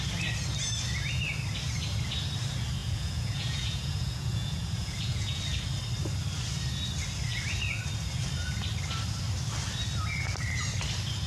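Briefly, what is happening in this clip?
Outdoor ambience: many short, high chirping calls scattered throughout over a steady low rumble, with a few sharp clicks.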